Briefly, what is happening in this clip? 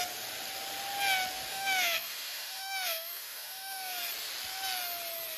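Electric angle grinder trimming horn from a lame cow's claw in search of a hidden lesion. The motor whine dips in pitch again and again as the disc is pressed into the hoof.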